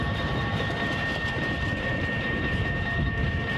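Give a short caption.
Level-crossing bells ringing steadily while a diesel shunting locomotive hauling tank wagons passes over the crossing.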